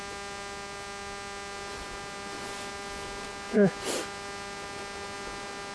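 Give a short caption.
Steady electrical hum and buzz in the recording: a fixed comb of evenly spaced tones that does not change.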